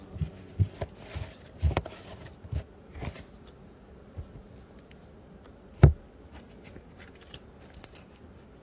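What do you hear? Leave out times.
Honeybees buzzing around the hive.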